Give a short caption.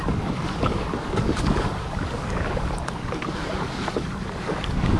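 Wind buffeting the microphone over sea water splashing around an ocean kayak under way, a rough steady rush with scattered brief sharper splashes.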